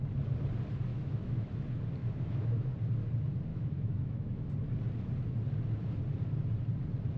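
Harbour ferry's engines running with a steady low drone, mixed with the wash of the propeller churning the water astern.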